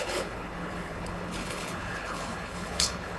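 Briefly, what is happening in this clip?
Kitchen knife slicing through a soft baked Leberkäse loaf on a wooden cutting board, with a few short knocks as the blade meets the board.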